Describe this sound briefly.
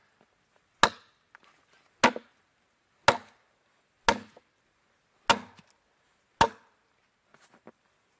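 Hatchet chopping a fallen log.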